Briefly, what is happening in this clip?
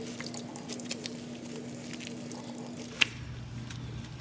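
Wet cloth bundle of cucumber pieces squeezed by hands in thin plastic gloves, giving small squishing crackles and drips of water.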